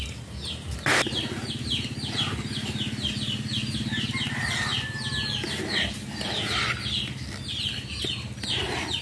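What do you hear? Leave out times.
Chickens clucking, with a constant chatter of short high calls over a steady low hum.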